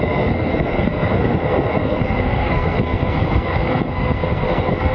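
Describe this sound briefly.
Motorcycle cruising steadily at road speed: its engine running under a loud, even rush of wind and road noise.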